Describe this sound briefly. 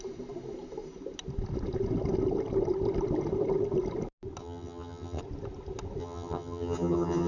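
Scuba diver breathing through a regulator underwater.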